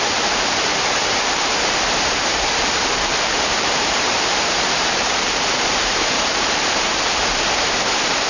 Rheinfall, Schweiz - Wasserfall
4 Kanalaufname und gemixt auf Stereo.